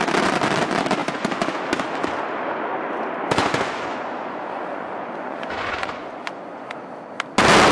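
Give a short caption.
Aerial fireworks shells bursting.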